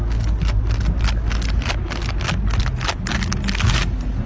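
Cat clambering on a chain-link fence: irregular light clicks and rattles of the wire mesh, many per second, over a steady low rumble.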